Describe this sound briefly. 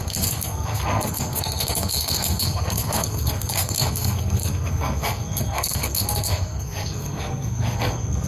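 Two German Shepherd puppies play-fighting muzzle to muzzle: low, grumbling dog sounds with a few brief higher yelps, and scattered short clicks of scuffling.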